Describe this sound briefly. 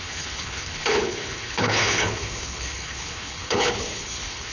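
Metal spatula scraping and turning liver and onions on a steel flat-top griddle over a steady sizzle. Each stroke is a sharp scrape with a short metallic ring.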